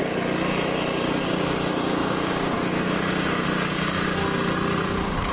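An engine running steadily at idle, a constant low hum, with a few low thumps just before the end.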